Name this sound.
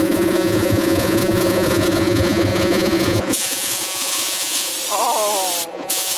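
spray gun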